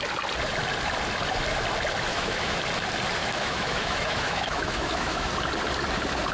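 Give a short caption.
Shallow rocky stream running steadily, with scattered small crackles from a wood fire.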